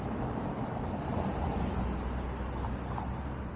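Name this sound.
vehicle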